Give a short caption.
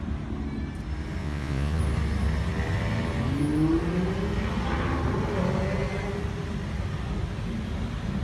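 Sports-car engines running as the cars creep past in slow traffic.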